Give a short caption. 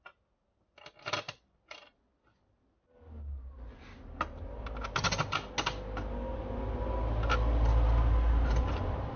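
Small metal parts clicking and clattering as steel steering cables and their clamp are fitted by hand onto an outboard motor's steering bracket, in short clusters of clicks.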